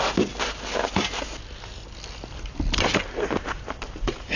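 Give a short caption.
Metal snow shovels scraping and chopping into packed snow.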